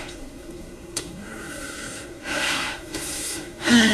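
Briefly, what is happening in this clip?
A woman gasping and breathing hard through her open mouth, her mouth burning from very spicy instant noodles.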